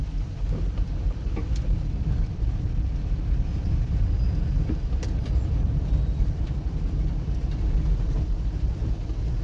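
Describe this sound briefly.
Car driving on a wet road, heard from inside the cabin: a steady low rumble of engine and tyres, with a few faint ticks here and there.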